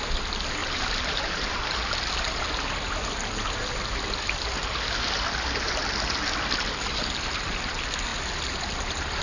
Wochenmarkt, Hamm, Germany - Green Market April 2020
walking from West to East along the stalls, starting at the fountain up to beginning of Oststr, ; fewer stalls, fewer shoppers than other wise, every one waiting patiently in queues, chatting along…
i'm placing this recording here for a bit of audio comparison... even though my stroll in April 2020 is taking place a little closer round the church; during Christmas season the green market shifts because of the Christmas Market being set up round the church.